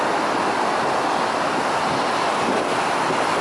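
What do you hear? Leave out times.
Waves breaking on a sandy beach: a steady wash of surf mixed with wind, its character shifting abruptly a couple of times.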